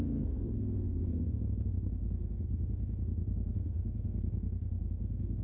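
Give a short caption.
Polaris RZR Turbo side-by-side's engine, heard from the cab.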